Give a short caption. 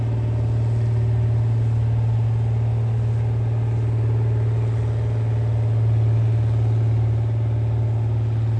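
John Deere diesel farm tractor pulling a weight-transfer sled at a tractor pull.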